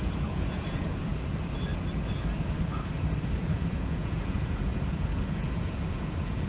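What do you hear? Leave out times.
Steady low rumble of an Airbus A380's cabin noise, engines and air systems heard from a passenger seat while the airliner is still on the ground before its take-off run.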